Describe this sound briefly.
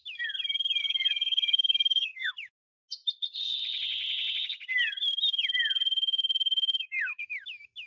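Common iora calling busily: long level whistles alternate with quick runs of short down-slurred notes and bursts of dense chatter.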